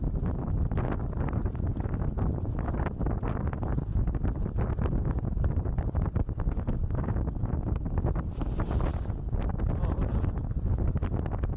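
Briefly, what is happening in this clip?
Wind buffeting a helmet-mounted microphone over the hoofbeats of racehorses galloping on turf.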